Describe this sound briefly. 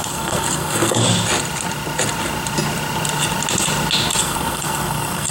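Hands fitting geared-motor wheels to a plastic robot base plate: irregular clicks and light knocks of plastic and metal parts.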